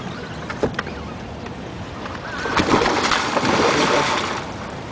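Hooked tarpon thrashing and splashing at the water's surface beside the boat for about two seconds, starting about halfway through. Just before it, a bird chirps briefly.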